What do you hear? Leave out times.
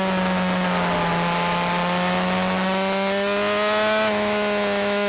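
Star Mazda race car's Mazda rotary engine heard on board, its revs rising and falling through the corners.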